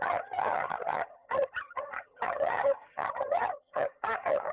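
Hunting dogs barking and yelping in quick, repeated calls.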